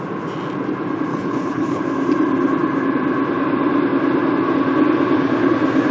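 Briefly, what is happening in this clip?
Canadian Pacific GE AC4400CW diesel-electric locomotives approaching at the head of a 200-car potash train: a steady engine drone that grows steadily louder.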